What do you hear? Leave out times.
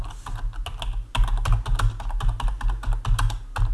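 Typing on a computer keyboard. A few scattered keystrokes come first.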